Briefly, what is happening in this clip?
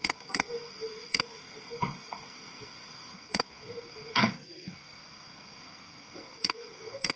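Computer mouse and keyboard clicking.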